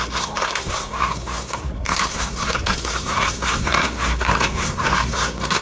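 Hand-twisted pepper mill grinding peppercorns: a rapid series of dry, crunching clicks, with a brief pause about one and a half seconds in.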